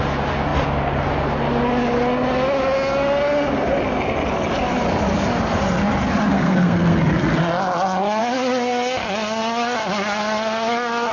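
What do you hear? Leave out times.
Turbocharged World Rally Car engines at full throttle on an asphalt stage, the pitch climbing and dropping back with each gear change.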